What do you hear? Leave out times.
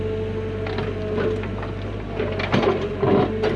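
Hyundai HX85A excavator running under load with a steady engine hum and hydraulic whine, its bucket knocking and scraping against rock several times while digging out a trench.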